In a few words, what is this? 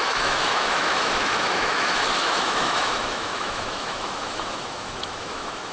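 surf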